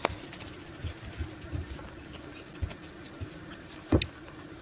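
Small clicks and taps of a small screwdriver being worked through a hole in a tape-wrapped craft stick, with a louder knock about four seconds in.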